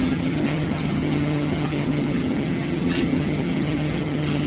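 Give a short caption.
Inside a Scomi/MTrans rubber-tyred monorail train in motion.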